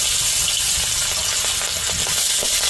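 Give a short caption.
Turmeric-coated pabda fish pieces sizzling in hot oil in a kadai.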